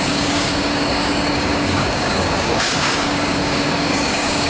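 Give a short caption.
SHCNC-110B CNC circular saw blade sharpening machine running.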